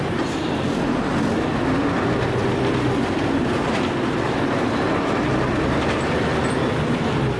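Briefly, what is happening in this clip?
Isuzu diesel engine of a 1997 Isuzu KC-LV380N city bus with a Nishi-Nihon Shatai 96MC body, heard from inside the cabin: idling with a steady hum while the bus stands.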